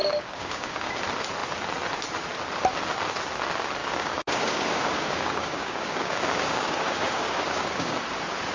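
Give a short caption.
Steady rain falling on a fabric retractable awning and the surfaces around it, an even hiss of rain with brief breaks where the shots change.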